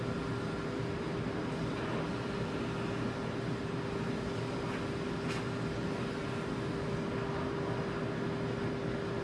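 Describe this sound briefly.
Hose-type pet grooming dryer running steadily, blowing air through its hose onto a wet puppy's coat: a constant rush of air with a steady motor whine.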